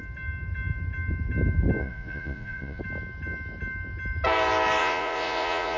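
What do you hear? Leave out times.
Norfolk Southern diesel locomotives rumbling past with a steady high whine.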